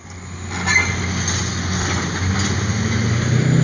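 Demolition excavator's diesel engine running steadily, fading in over the first second, with a sharp crack or clank from the wrecking work about a second in and a fainter knock later.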